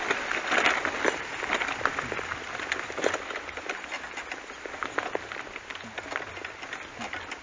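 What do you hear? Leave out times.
Bicycle ridden over rough ground onto a dirt path covered in dry leaves: the tyres rolling and crackling over leaves and twigs, with frequent small clicks and knocks throughout.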